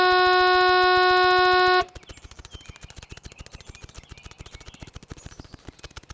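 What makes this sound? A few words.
air horn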